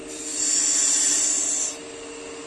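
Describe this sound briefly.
Wood lathe running with a steady hum, and a pulsing overtone, while a turning tool works the spinning wood.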